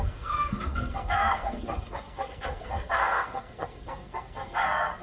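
Chickens clucking in the background: short calls about every second and a half, over a low rumble.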